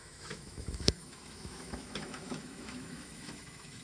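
Model 0-6-0 steam locomotive running slowly along the layout's track: a faint motor hum with small ticks from the wheels over rail joints, and one sharp click about half a second in.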